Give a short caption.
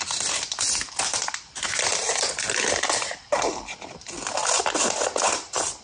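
Scissors cutting apart a thin clear plastic packaging bag, the plastic film crinkling as it is handled, in irregular bursts with short pauses.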